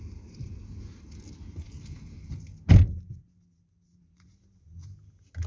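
Rustling and handling noise close to a hand-held phone as a disposable face mask is pulled on and adjusted inside a car, with one sharp thump about two and a half seconds in, followed by a brief near silence.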